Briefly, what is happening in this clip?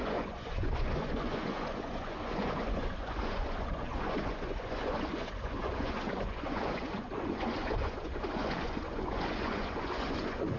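Irregular splashing in shallow water as a cast net full of small fish is handled, over a steady rumble of wind on the microphone.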